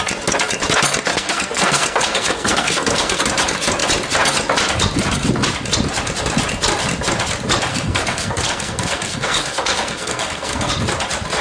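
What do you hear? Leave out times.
Vintage R.A. Lister stationary engine running steadily, with a rapid, even ticking clatter.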